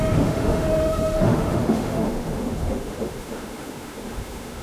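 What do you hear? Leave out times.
Loud thunderstorm: rain and wind rushing.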